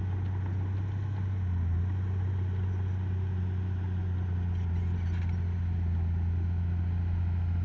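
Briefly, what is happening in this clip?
Diesel engine of heavy earth-moving machinery running steadily with a low, even drone. It dips briefly a few times.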